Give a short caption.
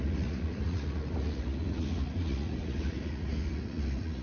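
Loaded freight cars rolling past with a steady rumble and wheel clatter.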